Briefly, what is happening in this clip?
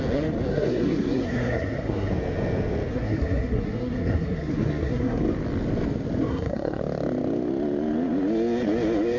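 Dirt bike engine heard from the rider's own bike, revving up and down over and over as it accelerates, shifts and backs off around the track, with occasional knocks from the ride.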